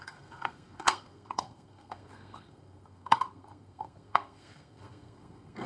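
Light clicks and taps of a sheet-metal dishwasher terminal box and its cover being handled and fitted together, scattered irregularly, the sharpest about a second in and again past three seconds.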